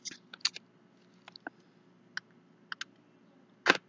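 Small perfume box being handled and opened: scattered light clicks and taps of packaging, with two louder knocks near the end.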